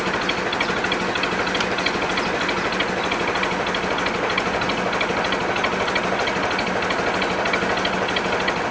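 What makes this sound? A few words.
boat engine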